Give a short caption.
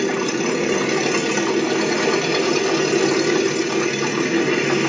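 Steady mechanical running noise with a rattle, holding an even level throughout with no breaks or changes.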